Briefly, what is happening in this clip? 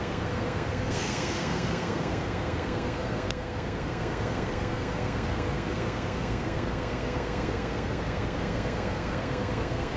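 SEPTA Regional Rail electric train standing at an underground platform, running with a steady hum that holds one constant tone.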